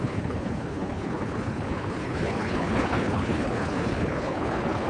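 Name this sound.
wind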